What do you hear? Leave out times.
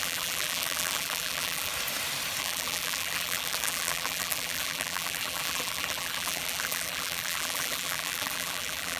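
Thin slices of marinated beef sizzling in hot oil in a nonstick pan: a steady frying hiss with small crackles.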